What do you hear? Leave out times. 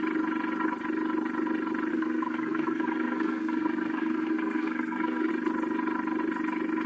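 Steady, unbroken hum of an aquarium pump, holding one even pitch with higher overtones and no change in level.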